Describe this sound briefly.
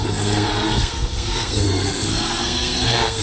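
HK450 Pro electric RC helicopter flying aerobatics: the high whine of its motor and rotor blades rises and falls in pitch again and again as it manoeuvres, over a low rumble.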